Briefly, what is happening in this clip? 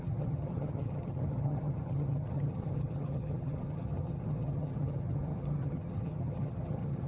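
Steady jet airliner noise, a dense low rumble with a rushing hiss, holding level throughout.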